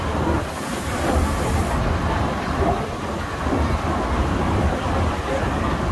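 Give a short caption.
Mallet articulated steam locomotive and its train running through a tunnel: a loud, steady rumble and clatter of wheels and running gear, closed in by the tunnel walls.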